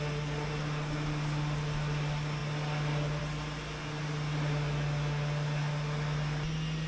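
Steady electrical hum with a hiss from an ArcDroid portable CNC plasma-cutting rig running a test program, with no arc struck.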